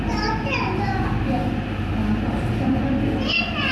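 A child's high voice calling out in the background twice: once briefly about half a second in, and again louder near the end. A steady low hum lies underneath.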